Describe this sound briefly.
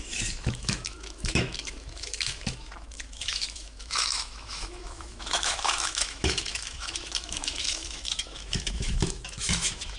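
Close-miked eating.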